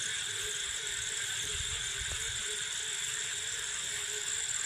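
Night chorus of insects and frogs: crickets trilling steadily on high notes, with a lower pulsing frog call beneath.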